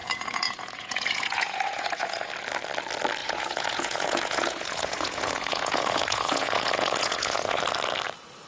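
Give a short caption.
Water poured from a small pot onto coffee grounds in a pour-over filter sitting on a mug.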